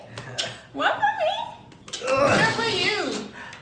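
Excited voices without clear words: people laughing and calling out, with a loud shout lasting about a second, about two seconds in.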